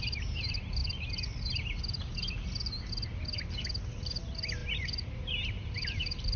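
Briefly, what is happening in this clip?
Insects chirping in a fast, even pulse, with birds giving short, scattered chirps over it and a steady low rumble underneath.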